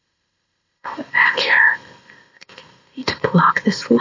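A woman whispering softly under her breath in two short stretches, with a couple of faint clicks near the end.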